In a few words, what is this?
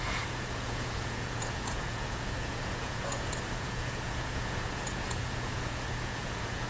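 computer mouse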